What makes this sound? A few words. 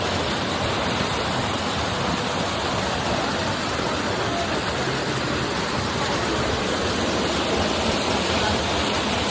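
waterfall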